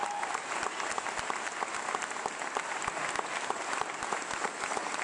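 Large audience applauding steadily: dense, many-handed clapping.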